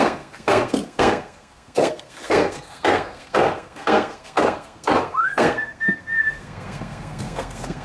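A run of about a dozen sharp knocks, roughly two a second, then a person whistles one short note that rises and holds. A low steady hum follows.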